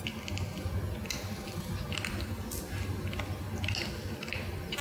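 Kitten chewing a snack: small, irregular mouth clicks and crunches.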